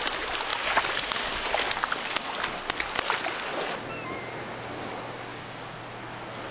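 Shallow surf washing in over the sand and around wading feet, with splashing. About three and a half seconds in it cuts abruptly to a quieter steady low hum with a few faint high chirps.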